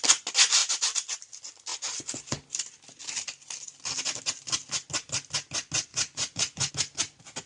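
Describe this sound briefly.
Hand-sanding the back of a cured resin snowflake candle holder: rapid back-and-forth scraping strokes in runs, broken by short pauses.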